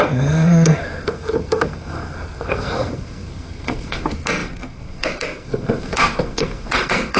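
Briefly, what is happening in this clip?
Handling noises of electrical wiring work: insulated cable rustling and scuffing as it is pulled and fed into a metal electrical enclosure, with scattered sharp clicks and knocks against the panel. The noises come in irregular bursts.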